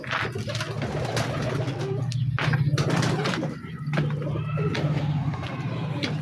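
Pigeons cooing again and again, low and droning. Two sharp knocks come through, the louder one about two and a half seconds in.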